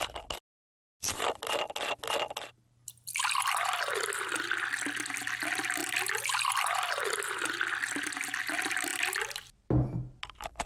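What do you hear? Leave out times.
Liquor poured from a bottle into glass tumblers in several separate pours.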